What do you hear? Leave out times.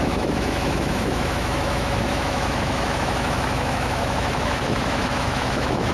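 Small riverboat's engine running steadily under way, with wind buffeting the microphone and water rushing past the hull.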